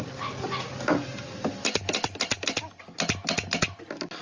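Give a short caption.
Nail gun firing two quick volleys of about half a dozen sharp shots each, driving nails through a small wooden brace into an upright post. Before it come light wood handling sounds and a single sharp knock.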